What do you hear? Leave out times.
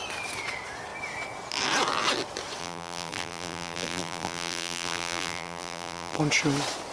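A nylon rucksack being unzipped and rummaged through: rustling fabric, zipper runs and small clicks.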